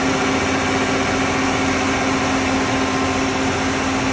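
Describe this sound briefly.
Petrol-engined abrasive rail saw running steadily as its cut-off disc cuts through a steel rail.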